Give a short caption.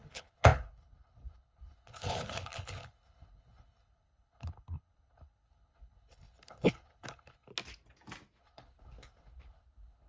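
Clear plastic film being torn and peeled off a toy bar, crinkling in several bursts.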